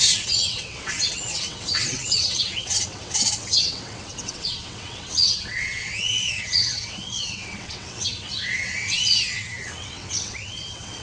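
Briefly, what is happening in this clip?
Common starlings singing: a fast, varied stream of high chatter, sharp clicks and whistles.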